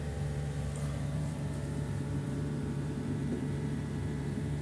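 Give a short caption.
Steady electrical hum from a working star-delta starter panel that runs a 35 kW pump motor.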